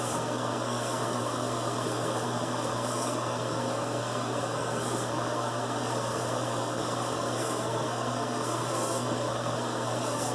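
Steady electrical hum, with several short, faint, high scraping strokes of a vintage Frederick Reynolds straight razor cutting lathered stubble against the grain.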